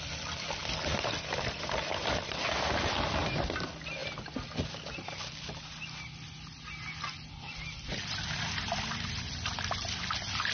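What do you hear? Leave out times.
Hands swishing and rinsing a basinful of leafy greens in water in a metal bowl: water splashing, sloshing and trickling off the leaves.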